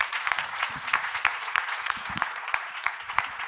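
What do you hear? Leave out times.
Audience applause.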